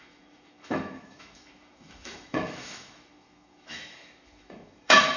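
Wooden stick knocking and slapping against the plastic sheet on the floor: loud knocks about a second in and about two and a half seconds in, softer ones between, and the loudest near the end with a short ring.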